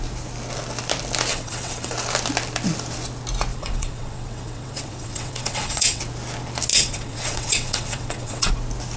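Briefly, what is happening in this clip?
Dry sphagnum moss and roots of a staghorn fern (Platycerium veitchii) crackling and tearing as a pup is pried off the mother plant by hand, with irregular sharp snaps and rustles.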